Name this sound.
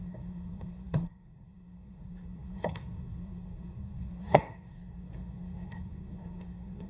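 knife chopping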